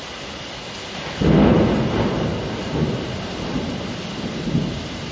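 Steady rain falling, then about one and a half seconds in a loud clap of thunder breaks in and rolls on as a low rumble that swells and fades a few times.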